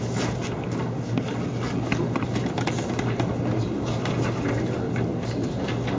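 Sheets of paper rustling and shuffling as pages are handled and turned, in irregular soft rustles over a steady low hum.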